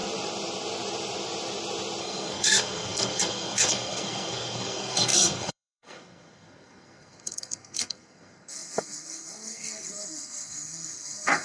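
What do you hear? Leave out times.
Gas stove burner hissing steadily under a roasting green mango, with several sharp metal clicks and clanks. After a sudden cut, a steel bowl and utensils clink and clatter a handful of times as the roasted mango is handled.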